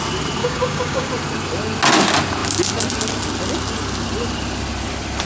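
A loud, sharp metallic crack about one and a half seconds in, followed by a few lighter clinks and a brief high ringing, over a low background murmur.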